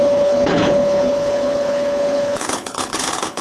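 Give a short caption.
Electric arc welding on a steel tractor levelling-box rod: the arc crackles and spits in long runs while laying a weld bead, over a steady whine.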